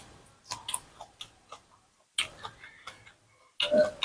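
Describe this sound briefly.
A person chewing a mouthful of food wrapped in fresh leafy greens.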